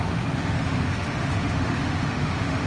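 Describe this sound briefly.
A spoon stirring thick sauce in a stainless steel saucepan, with a few light clicks against the pan, over a steady low rumble.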